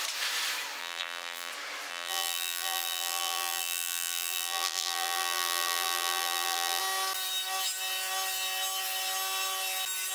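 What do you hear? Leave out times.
Angle grinder with a sanding disc sanding a wooden frame: the motor's whine wavers up and down in pitch as the disc is pressed and eased on the wood.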